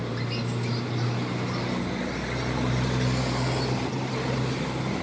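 Motor vehicle engine running with a steady low hum over road noise, swelling to its loudest about halfway through and easing off a little toward the end.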